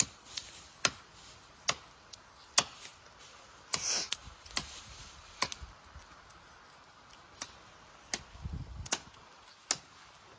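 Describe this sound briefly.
Blade chopping.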